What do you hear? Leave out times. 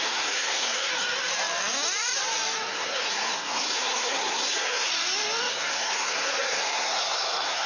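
Several 1:8 scale nitro off-road RC buggies racing together. Their small glow engines rev up and drop back over and over, giving many overlapping rising and falling whines.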